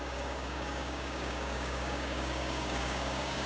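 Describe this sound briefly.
Massey Ferguson 385 tractor's four-cylinder diesel engine running steadily under load as it pulls a plough through dry soil. It grows louder to a peak.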